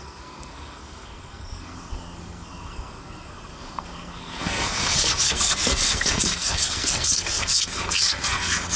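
Handling noise: the sleeve of a waterproof jacket rustling against a chest-mounted camera as the arm reaches across it. A dense crackling rustle starts about halfway in and lasts about five seconds, after a quiet first half.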